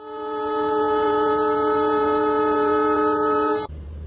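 Train horn sounding one long, steady blast, a chord of several tones, cutting off suddenly just before the end.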